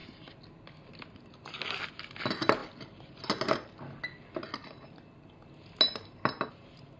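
A child's metal fork clinking and scraping against small dishes as it digs into food: irregular light clicks and scrapes, the sharpest about a third of the way in and again about three quarters through.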